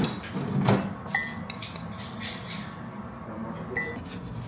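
A metal teaspoon scooping instant coffee from a glass Nescafé jar and tapping against the jar and a ceramic mug, making a series of light clinks. Two of the clinks ring briefly, about one and three and a half seconds in.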